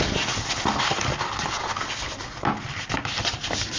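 Cardstock being folded and pressed by hand on a wooden tabletop: steady rustling and rubbing of paper, with a few sharp taps, the loudest about two and a half seconds in.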